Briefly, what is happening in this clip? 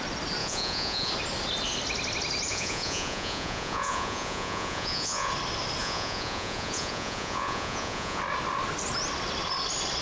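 Outdoor lakeside ambience.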